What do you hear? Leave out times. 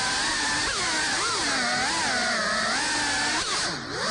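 Brushless motors and ducted propellers of a GEPRC Cinelog 35 cinewhoop FPV drone, whining in flight, their pitch rising and falling with the throttle.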